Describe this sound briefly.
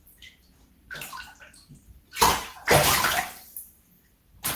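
A serval's paws splashing and sloshing shallow water in a bathtub as it swipes at fish. The splashes come in irregular bursts.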